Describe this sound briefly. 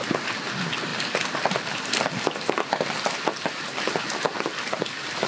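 Heavy rain pattering on a tarp overhead, a dense steady spatter of drops.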